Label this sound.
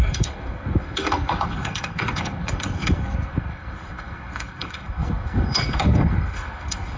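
hand tools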